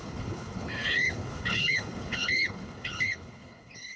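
Bald eagle calling: a series of five high, thin calls, each bending slightly upward, about 0.7 s apart, starting about a second in, with the last one fainter.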